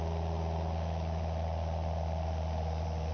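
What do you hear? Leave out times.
Cessna 172's engine and propeller drone heard in the cabin, holding steady at climb power just after takeoff.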